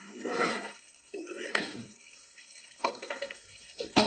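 Steel ladle stirring a thick, simmering masala gravy in a non-stick pan: irregular wet scraping and squelching strokes. Several sharp clinks of metal on the pan come through, the loudest near the end.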